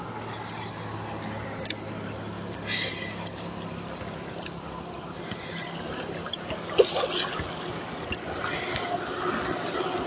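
Shallow seawater lapping and trickling among boulders at the waterline, over a steady low hum, with a few scattered small clicks.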